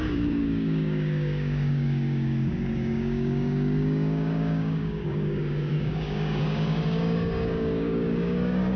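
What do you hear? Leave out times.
Aprilia Tuono V4 motorcycle's V4 engine, heard from the rider's seat, pulling hard and easing off again and again, its pitch rising and falling over and over. A steady rush of wind noise lies under it.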